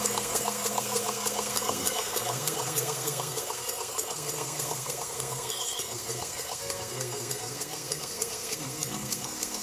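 Homemade miniature steam engine running, its cylinders and crank linkage clicking in a rapid, even rhythm over a hiss of steam.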